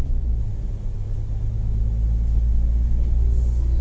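Low, steady engine and road rumble from inside a moving double-decker bus. It eases slightly about a second in, then builds again.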